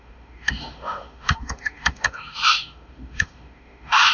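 Scattered sharp clicks of a computer keyboard and mouse, about half a dozen, with two short breathy rustles, one midway and one near the end.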